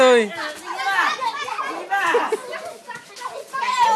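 Young children shouting and yelling as they play-fight, several voices at a high pitch.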